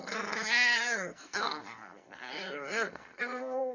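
A French Bulldog puppy, about five months old, grumbling and whining in about four drawn-out, wavering growl-whines as she plays by herself. These are playful noises, not distress.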